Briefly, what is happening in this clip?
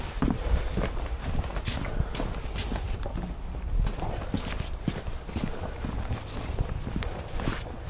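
Footsteps of a person in work boots walking over leaf litter and grass.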